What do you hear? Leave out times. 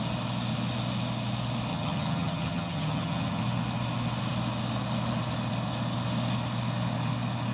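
Case IH 5088 combine harvester running steadily under load while harvesting barley.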